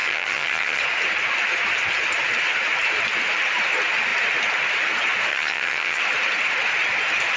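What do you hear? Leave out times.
Heavy rain falling steadily, a dense even hiss that holds without letting up.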